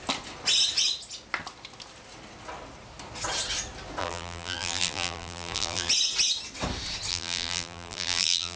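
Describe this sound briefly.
Crow moving about in a wire cage.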